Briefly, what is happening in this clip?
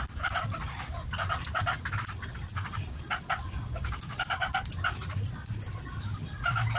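A dog panting in a steady rhythm, over small clicks and scrapes of pliers pulling burnt copper winding out of a planer armature.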